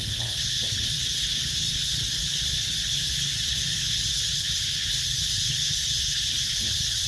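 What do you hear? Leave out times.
Steady insect chorus: a continuous high buzzing drone that never breaks or changes.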